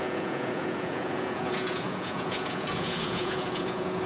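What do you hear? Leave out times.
John Deere 4066R tractor's diesel engine running under load while its Rhino Ag Rebel 72-inch rototiller churns through weedy ground.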